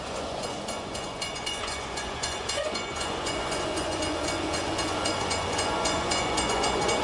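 Hi-rail track-repair truck rolling along the rails on its steel guide wheels, with fast, irregular clicking and rattling from wheels on track over a steady running rumble.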